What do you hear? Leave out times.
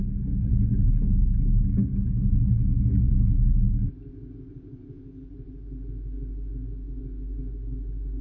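Tractor engine running and a loaded grape trailer rumbling along the road as it is towed.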